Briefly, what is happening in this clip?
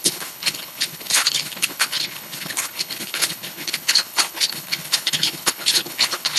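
Plastic Lego bricks clicking and clattering as they are handled and pressed together: a continuous run of small, irregular clicks, with a few louder snaps.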